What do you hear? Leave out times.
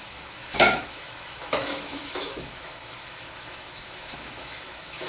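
Chicken pieces sizzling in hot vegetable oil in a non-stick pan.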